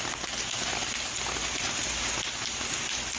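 Burning sparkler crackling: irregular sharp pops and snaps, a few a second, over a faint hiss.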